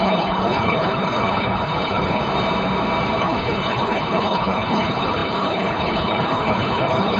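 Metal lathe skimming a brake disc, the cutting tool running across the disc's rusty face. A steady metal-on-metal screech that holds several high tones over the running machine's noise.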